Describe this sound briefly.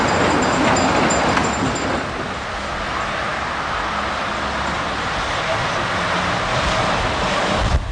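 Articulated electric tram passing close by on street rails: steady rumble and rushing of steel wheels on the track.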